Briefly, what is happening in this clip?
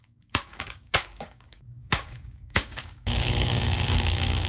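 A handful of sharp knocks at uneven intervals.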